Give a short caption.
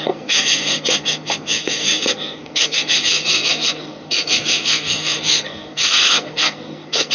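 Rapid runs of short, breathy puffs of air with no pitch: a voice making the unvoiced phonics sound of the letter 'p' over and over.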